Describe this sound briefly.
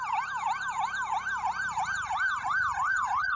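Police siren sounding in a fast, continuous warble.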